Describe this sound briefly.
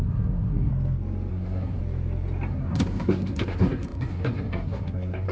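Diesel engines of a Komatsu mini excavator and a dump truck running steadily.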